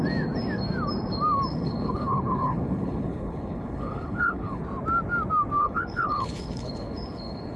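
Birds calling: two phrases of short, arching whistled notes, with thin high-pitched calls above them and a single sharp click late on.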